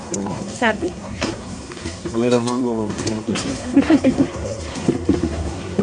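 Several voices talking indistinctly at once, overlapping chatter with no clear words.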